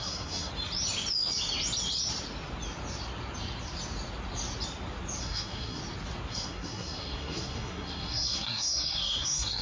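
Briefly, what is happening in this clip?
Small songbirds chirping and twittering on and off, over a steady low outdoor rumble.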